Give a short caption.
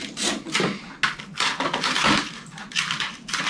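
Foam board model-plane parts being handled and worked on a cutting mat: irregular scratching, rustling and small clicks, with a few sharper knocks.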